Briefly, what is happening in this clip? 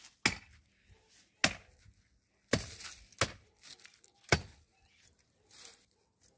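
Machete chopping into thorny bush branches.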